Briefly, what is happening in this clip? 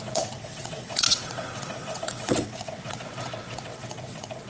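Small metal clicks and scrapes as a screwdriver and fingers work on a picked brass Welch rim lock cylinder to take it apart.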